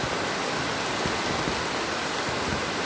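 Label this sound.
rain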